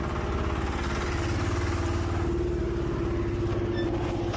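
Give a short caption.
John Deere 5320 tractor's diesel engine idling steadily.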